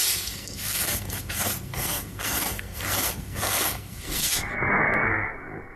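Bristle paintbrush scraping back and forth over a rough, textured surface, about two strokes a second. After about four and a half seconds the sound turns muffled, with one softer swish and then a faint hiss.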